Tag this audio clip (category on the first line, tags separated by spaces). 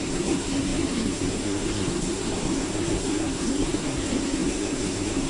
Soundscapes > Nature
soundscape field-recording Dendrophone artistic-intervention modified-soundscape weather-data raspberry-pi nature natural-soundscape phenological-recording sound-installation alice-holt-forest data-to-sound